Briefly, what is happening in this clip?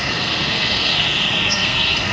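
Summer forest ambience: a steady high-pitched insect drone.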